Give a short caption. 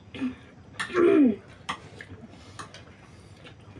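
Eating at a table: forks and spoons clicking and scraping on ceramic plates while noodles are eaten.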